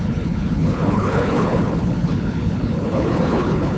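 CNC glass cutting machine running, its drive motors whining as the gantry and cutting head travel over the glass, the pitch rising and falling with each move, over a steady low machine rumble.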